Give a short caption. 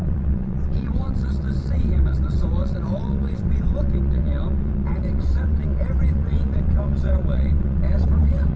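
Road and engine noise heard inside a moving car's cabin: a steady low rumble, with faint talk running underneath.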